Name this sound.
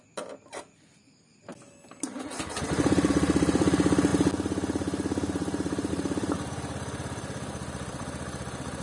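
scooter engine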